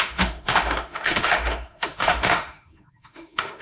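Typing on a computer keyboard: a run of irregular key clicks, a pause of about a second, then a few more keystrokes near the end.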